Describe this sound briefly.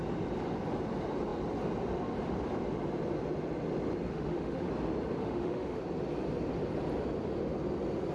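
New York City subway train running through the station on the rails, a loud, steady rumble.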